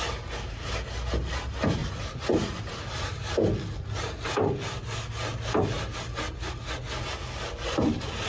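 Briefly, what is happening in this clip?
A stiff brush scrubbing grease and grime off a car's underbody in quick back-and-forth strokes, with scattered louder scrapes.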